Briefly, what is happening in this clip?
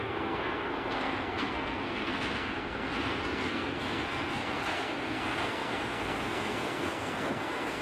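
An R62 New York City Subway train enters the station, wheels clattering over the rail joints.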